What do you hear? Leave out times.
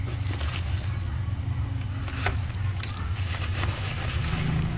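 Plastic bubble wrap crinkling and rustling as hands handle and pull it off a cardboard box, with a few sharp crackles and clicks.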